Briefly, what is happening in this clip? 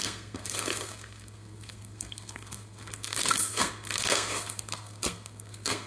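Green slime mixed with foam beads (floam) being squeezed, kneaded and stretched by hand, giving irregular bursts of crunching and squishing.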